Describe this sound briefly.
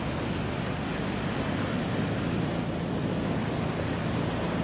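Waves breaking and surging, with wind on the microphone, over the low steady hum of a fishing boat's engine.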